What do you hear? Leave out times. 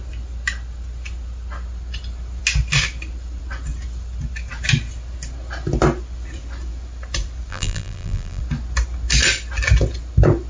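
Irregular light clicks and taps from small metal and plastic parts as a copier fuser pad assembly is handled and its brass strips are taken off, over a faint low hum.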